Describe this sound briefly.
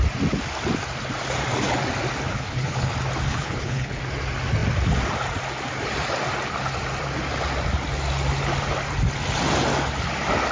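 Small waves lapping on a sandy shore, with wind buffeting the microphone and a faint low steady hum underneath.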